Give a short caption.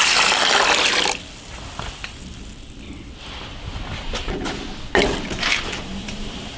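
Short, uneven bursts of water pouring and splashing.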